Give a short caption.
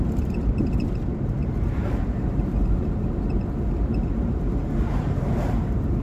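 Steady low rumble of a car's engine and tyres heard from inside the cabin while driving along a road.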